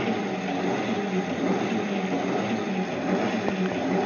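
Pedal-operated paddy thresher: its wire-toothed drum spinning with a steady drone as sheaves of rice are held against it to strip off the grain.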